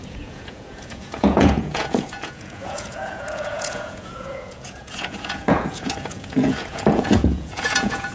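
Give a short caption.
Hand tools on an old electric fan's wiring and switch parts.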